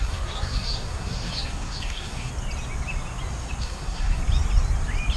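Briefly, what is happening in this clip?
Many birds chirping and singing in short scattered notes, over a low rumble of wind buffeting the microphone in gusts.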